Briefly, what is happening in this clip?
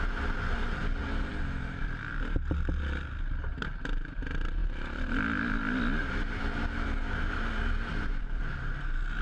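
Motocross bike engine revving hard and backing off as it is ridden round the track, its pitch climbing in several surges and dropping between them, picked up close by a helmet-mounted camera.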